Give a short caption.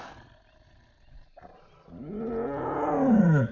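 Tiger roaring several times.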